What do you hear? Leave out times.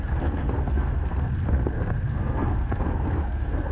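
Wind buffeting the microphone of a handlebar-mounted camera on a road bike at riding speed: a steady, loud low rumble.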